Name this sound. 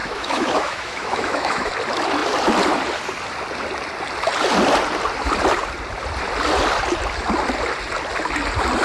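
lake waves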